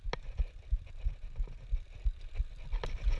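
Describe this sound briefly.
Mountain bike rolling down a rough dirt trail: a steady low rumble of wind on the microphone and trail vibration, broken by many sharp clacks and rattles as the bike jolts over bumps.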